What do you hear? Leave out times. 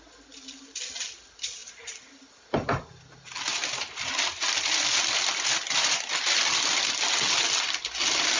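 A thin plastic bag rustling and crinkling as it is handled and filled with broccoli florets. It comes in two long stretches, each starting with a sharp knock, with a quieter pause between them.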